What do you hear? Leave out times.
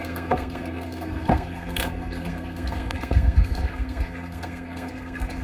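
The last stroke of a Japanese box clock's hour strike ringing away and fading.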